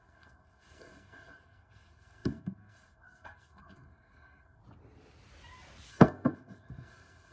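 Handling noise and knocks from a drinking glass moved about close to the microphone: a sharp knock about two seconds in and a louder one about six seconds in, with a few softer clicks between.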